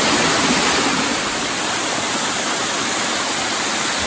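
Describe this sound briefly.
Steady rush of mountain waterfalls and cascades on Beaver Brook, water pouring over rock ledges.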